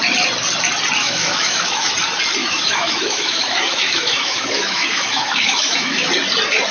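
Rain falling steadily onto a flooded street, a continuous hiss and splash of drops on the running floodwater.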